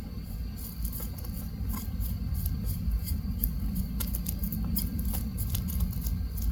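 Homemade sawdust-and-paraffin-wax fire starter burning with a tall flame: a low steady rumble of fire with scattered small crackles and pops that start about half a second in.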